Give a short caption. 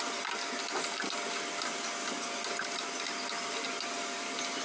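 Irregular clicks and taps of 3D-printed plastic parts being handled and pressed together on a 1/10 scale GR Supra model, over a faint steady hum.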